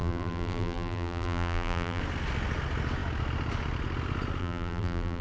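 Suzuki V-Strom motorcycle engine running steadily at low speed, heard from the rider's seat, with a wider noisy rush that swells in the middle.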